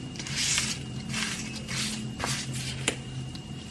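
A metal pick scraping and picking caked dirt and dry grass off the rusted body of a diecast model car, in a run of short scratchy strokes, with a sharp tick about three seconds in.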